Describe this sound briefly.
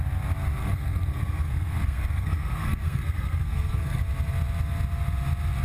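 Inside the cabin of a 2005 Porsche 997 Carrera 2, its flat-six engine pulls hard under load, the engine note climbing and dropping again several times as the car accelerates and shifts gear, over a steady low rumble of road and wind noise.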